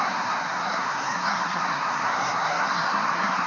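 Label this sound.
birds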